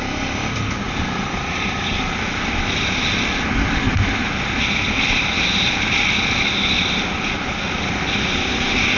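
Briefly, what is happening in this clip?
A vehicle driving along a gravel dirt track: a steady low running hum with wind noise on the microphone and a handful of sharp knocks from bumps in the track.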